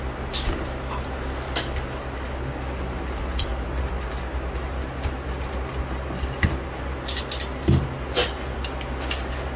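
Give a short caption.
Scattered light clicks and knocks of objects being handled.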